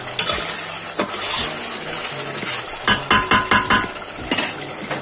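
A metal slotted spoon stirring thick tomato sauce in a stainless steel pot, scraping and clinking against the pot. A little after two and a half seconds in comes a quick run of about six sharp metallic knocks with a brief ring.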